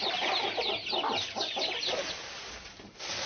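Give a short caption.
A flock of chickens clucking, with chicks cheeping, as they peck at grain being scattered for them.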